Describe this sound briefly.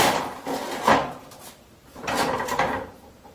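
Sections of a black steel roof basket being handled and slid together.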